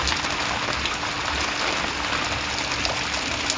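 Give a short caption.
Water spilling from the rim of an umbrella-topped fountain and splashing below: a steady patter with many separate drops.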